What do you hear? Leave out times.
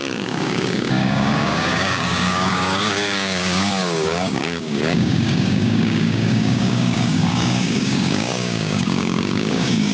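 Pitbikes' small engines racing on a dirt motocross track, revving up and falling back as the bikes accelerate and shift.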